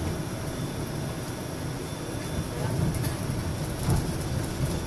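Steady low engine and road rumble inside a moving tour bus's cabin as it drives along.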